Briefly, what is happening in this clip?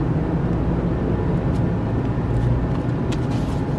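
Steady low outdoor rumble with a faint steady hum over it and a few faint ticks.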